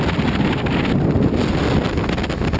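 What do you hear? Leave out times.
A 36 HP Prodrive surface-drive mud motor running at speed, turning a prototype three-blade propeller, with heavy wind noise on the microphone.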